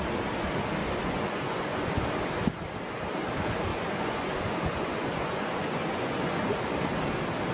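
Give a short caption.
Steady rushing of flowing water.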